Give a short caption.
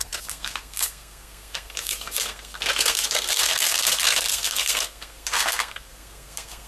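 Plastic anti-static bags crinkling as circuit boards are slid into them, with scattered clicks and knocks from handling the boards.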